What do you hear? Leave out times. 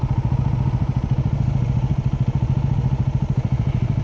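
Yamaha WR250R's single-cylinder 250 cc engine idling steadily.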